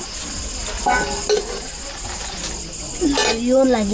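A metal spoon stirring leafy greens in a steel wok, with a light sizzle and two metal clinks about a second in. Crickets chirp steadily in the background.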